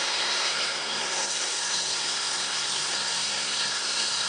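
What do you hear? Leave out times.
Belt grinder running with its abrasive belt grinding the edge of a steel knife blank cut from an old saw blade, a steady grinding noise over the motor's hum.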